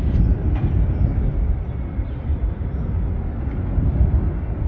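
Wind buffeting the phone's microphone: a low, uneven rumble, with a couple of faint clicks about half a second in.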